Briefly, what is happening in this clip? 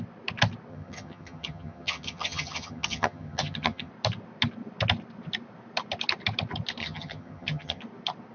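Typing on a computer keyboard: quick, irregular runs of keystrokes with short pauses between them.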